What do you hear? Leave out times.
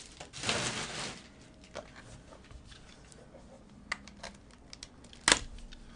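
Foil trading-card pack wrappers crinkling and tearing as packs are opened and handled, along with the rustle of a small cardboard card box being opened, in irregular bursts with quieter handling between.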